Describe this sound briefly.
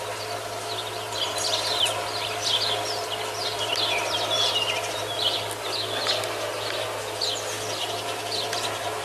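Small birds chirping and singing, many short calls and trills overlapping, over a steady low hum.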